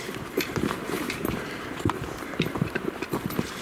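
A hiker's footsteps along a forest trail, with irregular knocks and snaps from brush and branches underfoot, the sharpest about two seconds in.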